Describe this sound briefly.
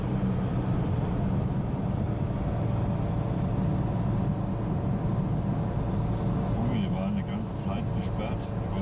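Ford Capri's engine and road noise heard from inside the cabin while driving, a steady low drone.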